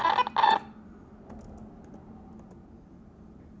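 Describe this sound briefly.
Raw computer RAM contents played through aplay as sound.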